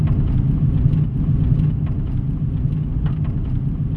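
Steady low rumble of a moving vehicle's engine and road noise, with a few faint clicks.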